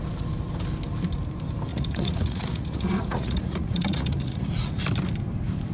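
Light, irregular clicks and rattles of a recurve bow and arrows being handled and lifted out of a pickup bed, over a steady low rumble.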